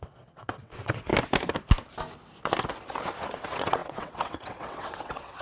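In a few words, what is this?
paper bag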